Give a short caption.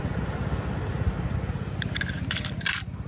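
Steady low rumble of wind buffeting the microphone outdoors.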